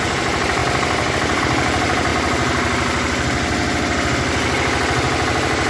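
Rice husk suction machine running steadily, a dense mechanical drone with a rapid low pulsing, while its hose draws husk up from the hopper.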